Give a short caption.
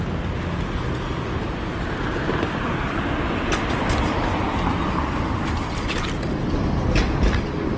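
Street traffic: motor vehicles passing steadily.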